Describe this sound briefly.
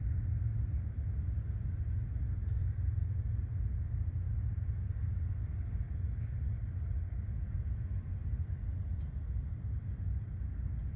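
Diesel locomotive engine idling with a steady low hum, while a double-stack container train rolls past with a continuous rumble.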